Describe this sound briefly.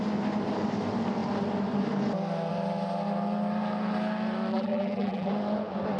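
Caterham Seven R300 Superlight race cars at speed, several engines running hard at once with steady high revs.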